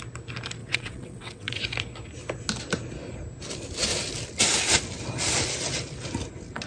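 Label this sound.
plastic bag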